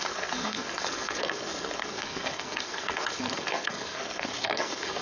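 Goat eating hay close up: irregular crisp crunches and rustles of dry hay as it pulls mouthfuls from the pile and chews.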